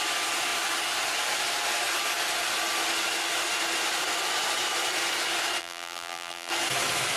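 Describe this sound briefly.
Robot vacuum cleaner running.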